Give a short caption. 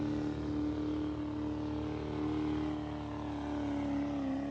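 Pulling truck's engine held at full throttle under heavy load as it drags the weight sled. The note stays high and steady.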